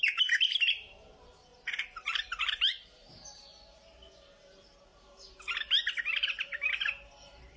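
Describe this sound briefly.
White-eared bulbul singing in short bursts of quick chirping notes.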